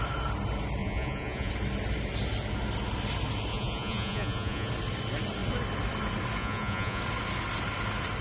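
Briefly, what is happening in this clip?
Fire truck engine running steadily to drive its pump, with water spraying from a fire hose.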